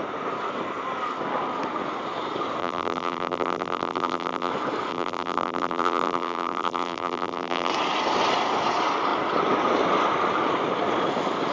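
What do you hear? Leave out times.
Steam-hauled heritage train running along the line, heard from an open carriage window: a steady rumble of the carriage on the rails mixed with air rushing past, growing gradually louder.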